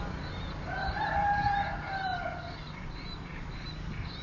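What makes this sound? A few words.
rooster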